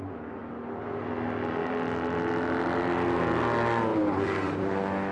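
Racing sidecar outfit's engine at full throttle, getting louder as it approaches. It passes close by about three and a half seconds in with a drop in pitch, then fades away.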